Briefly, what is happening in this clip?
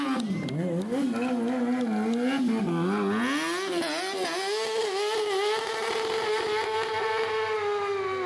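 Sport motorcycle engine revving hard.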